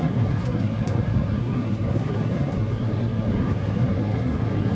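Steady jet engine and airflow noise inside the cabin of an Airbus A319 in its climb after take-off: a loud, even low drone with a faint steady whine over it.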